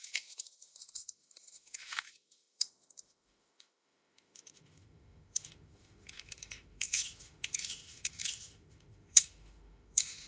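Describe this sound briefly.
Hands handling paper and plastic: light crinkles of a folded paper leaflet and small clicks and taps of a plastic toy and capsule.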